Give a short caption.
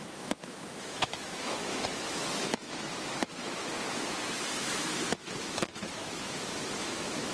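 Fireworks display: aerial shells bursting with a dense, continuous crackle.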